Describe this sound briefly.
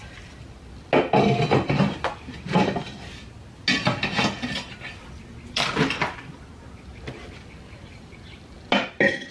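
Flower pots and planters being lifted, set down and stacked on a shelf.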